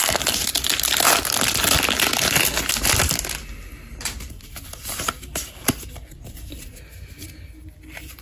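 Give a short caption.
Foil wrapper of a Pokémon card booster pack being torn open and crinkled.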